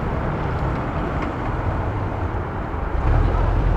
Berlin: Vermessungspunkt Maybachufer / Bürknerstraße - Klangvermessung Kreuzkölln ::: 27.11.2010 ::: 13:11
Berlin, Germany